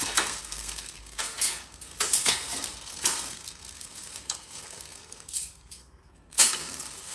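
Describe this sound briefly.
Clear plastic wrapping crinkling and crackling as it is handled and pulled off white metal wire drying-rack sections, with light clinks and knocks of the wire frames.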